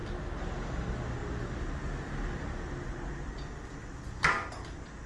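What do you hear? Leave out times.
Handling of a Weifeng WT-3520 aluminium tripod over a steady background hum.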